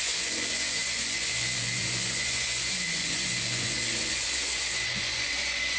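Dry 800-grit sandpaper on a hard hand sanding block rubbed in quick short strokes over a bare carbon-fibre roof panel: a steady scratchy hiss that stops about four and a half seconds in. A steady low hum and a thin high tone run underneath.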